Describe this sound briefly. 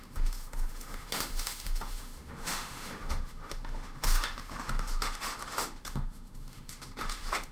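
Upper Deck hockey card box and packs being opened by hand: pack wrappers torn and crinkled, with short clicks and taps of packs and cards being handled on a counter.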